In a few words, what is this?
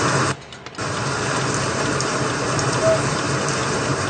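rain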